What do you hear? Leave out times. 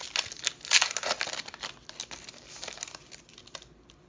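Foil wrapper of a trading-card pack being torn open and crinkled by hand.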